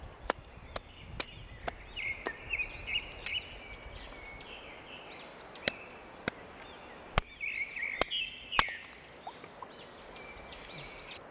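Dry branches and twigs snapping as they are broken by hand for firewood: about ten sharp cracks, several in quick succession at the start and more in the second half. Behind them runs a steady hiss of flowing river water, with birds chirping.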